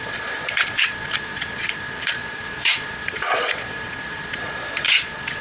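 Sharp clicks and snaps of hard plastic parts of a M.A.S.K. Buzzard toy being clipped into place by hand, a handful of separate clicks, the loudest about four and a half seconds in.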